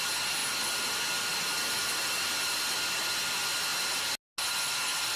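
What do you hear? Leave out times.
Jet aircraft engine running on the ground.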